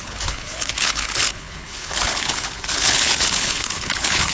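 Brown paper bag of deer feed pellets crinkling and rustling as it is handled and tipped over a palm, in irregular crackly bursts.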